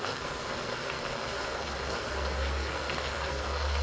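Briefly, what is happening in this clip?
Duck karahi cooking in a covered iron karahi over a gas flame: a steady bubbling and sizzling hiss.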